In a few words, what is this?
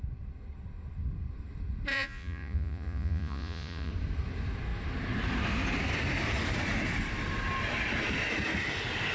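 train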